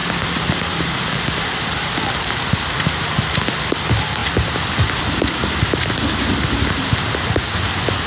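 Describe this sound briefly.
Water on a flooded street, a steady wash of noise with many sharp ticks and drips scattered throughout.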